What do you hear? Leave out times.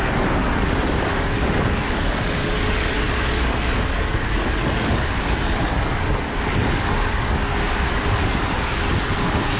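Wind rushing over the microphone and tyres hissing on wet asphalt from an electric scooter ridden in the rain.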